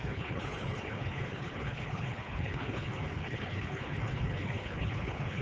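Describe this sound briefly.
Steady low rumble of a car's engine and tyres heard from inside the cabin as it drives slowly, with an even hiss over it.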